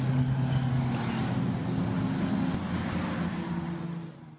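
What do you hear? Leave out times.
Race car engines running on a track, several engine notes holding and shifting in pitch.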